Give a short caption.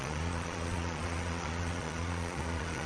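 Kubota KALWEY KR220 two-row combine harvester running steadily while cutting and feeding rice, a constant low engine drone under the clatter of its working machinery.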